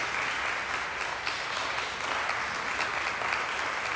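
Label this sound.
applause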